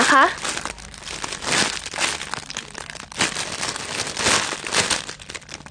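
Clear plastic bag around a squishy toy crinkling as hands lift and turn it, in irregular rustles.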